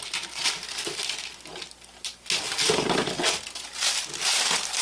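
Plastic wrapping crinkling and rustling as it is handled and pulled off a metal stand plate, with a few sharp clicks among it; the rustling is loudest a little past halfway.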